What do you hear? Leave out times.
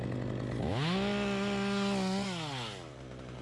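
Stihl top-handle chainsaw revving from idle to full throttle in repeated bursts as it cuts through pine limbs.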